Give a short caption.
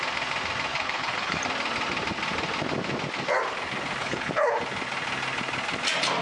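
Ford backhoe engine running steadily. Over it a German Shepherd barks in short bursts.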